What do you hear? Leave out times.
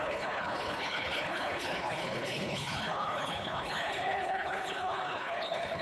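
Basketball game in a large gym: players and spectators calling out, with the ball bouncing on the hardwood.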